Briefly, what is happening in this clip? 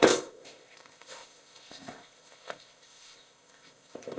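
Hard plastic Little Tikes Tikes Place playset parts knocking and clicking as pillars are pushed into the base. Several sharp knocks.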